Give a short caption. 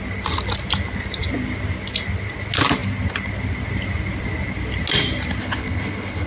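Boiled green mussel shells clicking and clacking as they are pried apart by hand and tossed aside: four sharper clacks among lighter ticks, over a faint steady hum.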